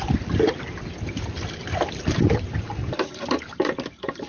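Dishes being hand-washed in a concrete sink: soapy water sloshing and splashing over plates and glasses, with a few short clinks and knocks of glassware and crockery.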